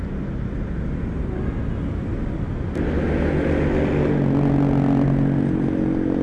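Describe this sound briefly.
Motor scooter engines in dense motorcycle traffic, with wind rushing over the microphone as a low rumble.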